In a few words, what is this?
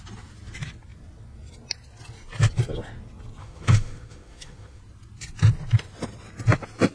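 tape and scissors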